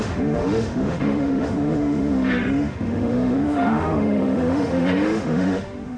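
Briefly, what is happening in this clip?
Yamaha YZ250 two-stroke dirt bike engine on a trail ride. The engine note rises and falls repeatedly as the throttle is worked, with several sharp climbs in pitch.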